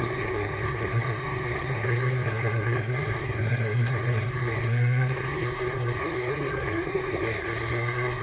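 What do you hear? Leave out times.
Dirt-track race car's engine at racing speed, heard from inside the cockpit. It runs loud and continuously.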